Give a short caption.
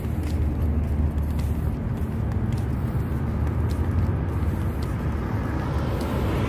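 Road traffic: several vehicles passing one after another over a steady low rumble.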